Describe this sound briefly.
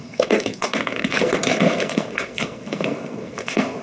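Hollow plastic ball-pit balls knocking together and rolling on a hardwood floor as a fox terrier noses and paws through them: a stream of irregular light clicks, knocks and rustles.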